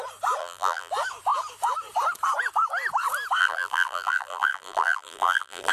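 Goose honking in a rapid, unbroken series, about four short rising-and-falling calls a second.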